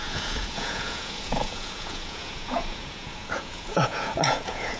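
Metal fork scraping and prodding at a slab of ham in a ceramic bowl over a steady hiss, then a couple of sharp, short eating sounds about four seconds in as the ham is bitten into.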